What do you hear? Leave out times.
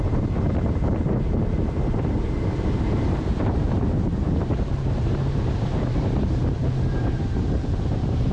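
Heavy wind buffeting the microphone over a steady low drone of a boat's motor running on the water.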